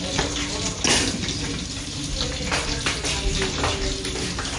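Minced garlic frying in clarified butter: a steady sizzle with scattered small crackles. One sharp knock about a second in stands out above the rest.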